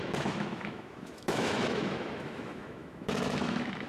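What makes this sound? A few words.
firework cake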